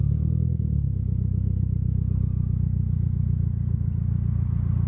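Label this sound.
car engine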